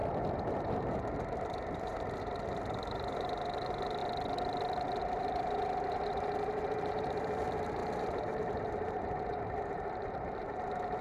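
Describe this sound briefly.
Go-kart engine running continuously at racing speed, recorded on board, its steady droning note wavering slightly in pitch.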